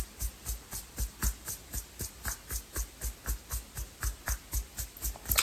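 Fingertips tapping lightly and evenly on the collarbone, about four faint taps a second: EFT tapping on the collarbone point.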